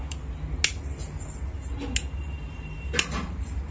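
Four sharp plastic clicks and taps from hands working on an opened extension board's wiring and switch, over a steady low hum.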